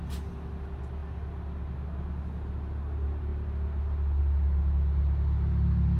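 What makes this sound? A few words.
vehicle engine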